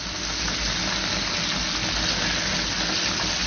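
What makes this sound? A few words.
frying food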